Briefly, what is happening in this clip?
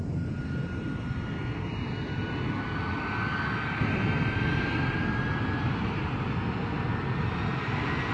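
Boeing 747 jet engines running: a steady roar with a high whine of several tones that slowly rise in pitch.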